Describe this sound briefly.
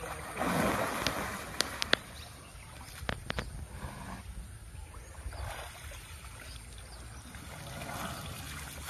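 Muddy pond water splashing and sloshing around a bathing elephant as it sits down in the water and moves about.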